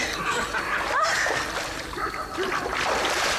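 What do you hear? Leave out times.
Pool water splashing and sloshing as a swimmer does breaststroke.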